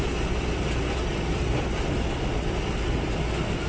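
Truck's diesel engine and road noise heard from inside the cab while driving, a steady loud drone with a strong low rumble.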